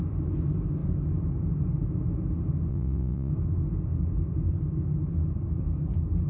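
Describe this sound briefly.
Steady low rumble of a car in motion, heard from inside the cabin: road and engine noise.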